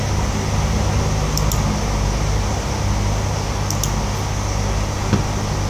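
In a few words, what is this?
clicks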